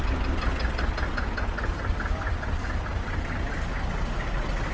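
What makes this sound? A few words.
tractor engine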